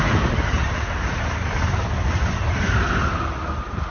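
SEPTA Regional Rail electric multiple-unit train passing close at speed: a loud, steady rush of wheels on rail and air. The rushing drops in pitch about three seconds in.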